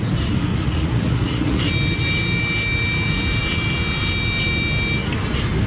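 Steady street traffic noise, with a vehicle horn held for about three seconds starting about two seconds in.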